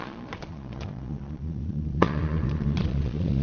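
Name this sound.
pickaxe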